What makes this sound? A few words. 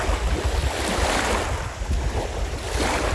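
lake waves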